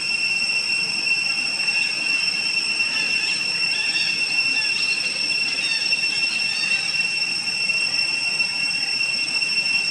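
Insects droning outdoors: a steady high-pitched whine that never breaks. Faint short chirps come through in the middle.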